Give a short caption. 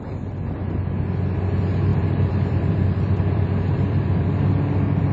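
Boat's outboard motor running steadily.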